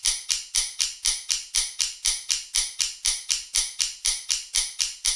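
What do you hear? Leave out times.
Vintage mechanical stopwatch ticking: fast, even, crisp ticks in a steady unbroken rhythm.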